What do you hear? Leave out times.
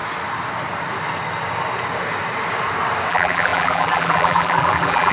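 Engine of a 1945 GMC DUKW amphibious truck, its GMC 270 straight-six, running steadily, heard from the driver's compartment as a low hum under an even rush of noise.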